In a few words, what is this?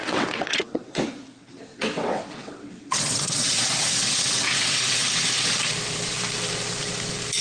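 frying pan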